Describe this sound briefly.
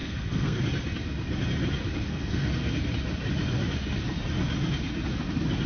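Train rolling past, a steady loud rumble with the clickety-clack of wheels over rail joints.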